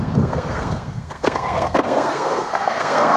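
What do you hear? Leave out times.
Skateboard rolling and carving on concrete, with long scraping grinds of the metal trucks along coping and ledges.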